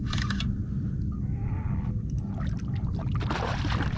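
A hooked redfish thrashing and splashing at the water's surface, with a few short sharp clicks.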